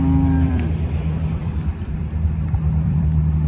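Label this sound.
cow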